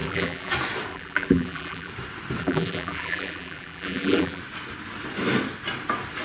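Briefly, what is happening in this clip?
Finger-jointed wooden boards being handled and pushed together in a test fit: irregular wooden knocks and clicks with rubbing between them.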